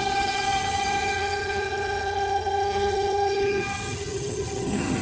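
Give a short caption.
CNC router spindle running with a steady whine.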